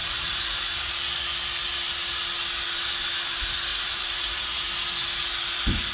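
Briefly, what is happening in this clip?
Cordless drill spinning a polishing pad against a plastic headlight lens.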